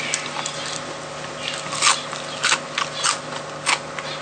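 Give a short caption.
A person biting and chewing crunchy food close to the microphone.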